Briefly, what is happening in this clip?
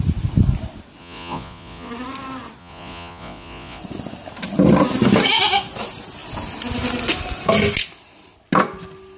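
A goat bleating several times, in separate calls, while its cloven hooves are being trimmed, with small clicks and scrapes from the trimming knife between the calls.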